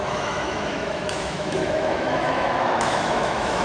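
Badminton rally: two sharp racket strikes on the shuttlecock, about a second and a half apart, over voices in the hall.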